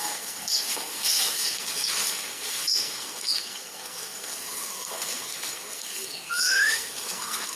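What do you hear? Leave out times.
Dry leaf litter crackling and rustling in scattered bursts as a baby monkey crawls and shifts over it.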